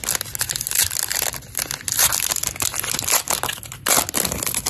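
Plastic cello wrapper of a Panini NBA Hoops Premium Stock trading card pack being crinkled and torn open by hand: a dense, irregular run of crackling, with louder crackles about a second in and again just after four seconds.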